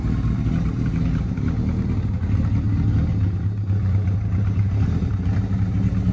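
1977 Kawasaki KZ1000's air-cooled inline-four engine running steadily at low revs as the freshly rebuilt bike is ridden off slowly.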